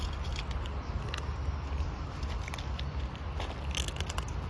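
Kittens crunching dry kibble from a metal plate: quick, irregular crunches and clicks over a steady low rumble.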